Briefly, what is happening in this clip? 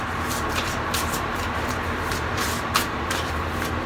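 A deck of oracle cards being shuffled by hand: a long, irregular run of soft clicks and flicks as the cards slide and snap together.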